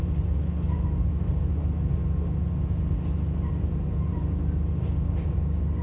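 Steady low rumble of a JNR KiHa 52 diesel railcar's twin DMH17H diesel engines and running gear, heard inside the passenger cabin, with a few faint short squeaks and clicks.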